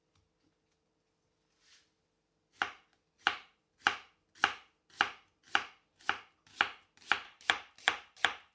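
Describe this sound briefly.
Kitchen knife cutting a yellow onion on a wooden chopping board.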